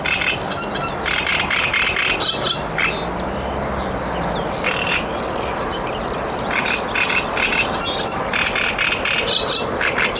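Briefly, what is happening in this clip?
Frogs calling in a chorus.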